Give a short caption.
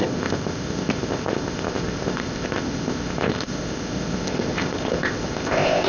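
Close-miked eating sounds: wet chewing and sticky mouth clicks while spooning up whipped cream with strawberries, in an irregular run of sharp clicks.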